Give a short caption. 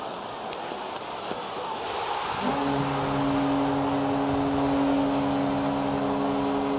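NHL arena crowd cheering and growing louder as a goal is scored.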